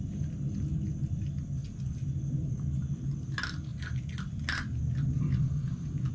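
Red fox chewing and crunching food, with a few sharper crunches about three and a half and four and a half seconds in, over a steady low rumble.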